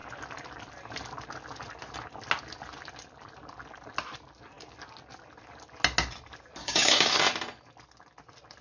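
Black-eyed pea stew bubbling at a simmer in a nonstick pan while a spoon stirs it, with a few light clicks of the spoon against the pan. About six seconds in there is a thump, followed by a louder noisy burst lasting under a second.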